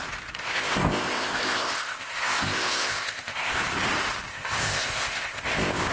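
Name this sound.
skis on snow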